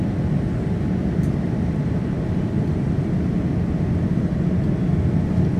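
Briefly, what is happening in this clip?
Steady cabin noise inside a Boeing 787-9 descending to land: a deep airflow and engine rush from its Rolls-Royce Trent 1000 turbofans.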